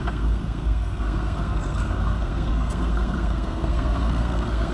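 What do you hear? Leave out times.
Small crawler bulldozer's diesel engine running steadily under load while it pushes soil.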